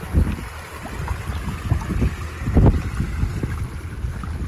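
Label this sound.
wind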